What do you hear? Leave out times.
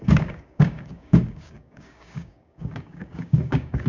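Plastic engine-bay cowl trim and its rubber seal being handled and pressed back into place by hand: irregular sharp plastic clicks and knocks, a few louder snaps among them, with rustling in between.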